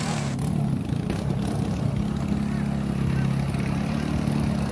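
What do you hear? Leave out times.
Engines of small outrigger racing boats revving hard as the boats accelerate away from a standing start.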